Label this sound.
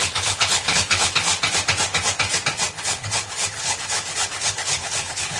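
grater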